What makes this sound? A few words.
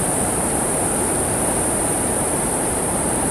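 insects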